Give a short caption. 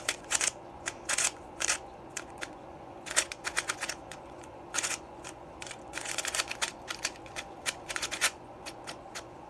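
Plastic 3x3 speed cube being turned fast by hand: rapid clicking of the layers in quick flurries.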